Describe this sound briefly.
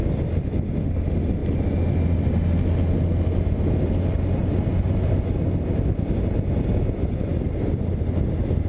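Suzuki GSX1400's inline-four engine running steadily as the motorcycle rides along at road speed, under heavy wind rush on the microphone.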